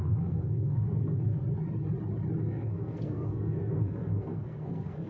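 Car driving along a rural road, heard from inside the car: a steady low rumble of road and engine noise.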